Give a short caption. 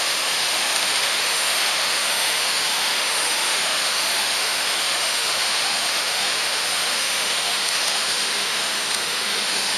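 H0-scale model train running, heard from a camera riding on its front: a steady rattling hiss of wheels rolling on the track, with small clicks over rail joints and points.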